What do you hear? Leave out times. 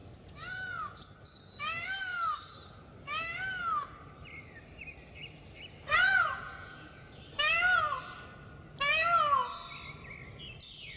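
Indian peafowl (peacock) calling.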